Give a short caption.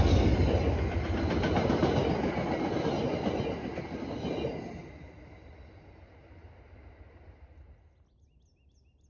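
CTrail diesel passenger train, led by a GE Genesis locomotive, approaching and passing close by at speed.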